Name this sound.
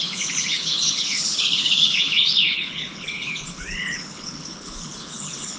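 bird chicks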